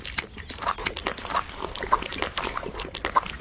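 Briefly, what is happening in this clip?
Small hand trowel scraping and smoothing wet cement, a dense run of wet scrapes and clicks.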